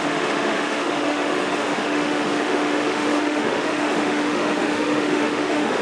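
A steady engine hum from a boat's motor running alongside, under an even rush of water and wind noise.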